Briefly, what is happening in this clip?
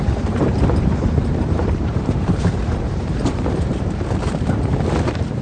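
A storm heard from inside a canvas tent: steady wind, with many small hits of large hailstones striking the canvas.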